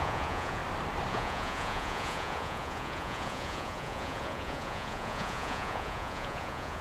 île Percée, Moëlan-sur-Mer, France - Ile percée
Little waves on "Ile Percée", Zoom H6
8 April 2016, 11:59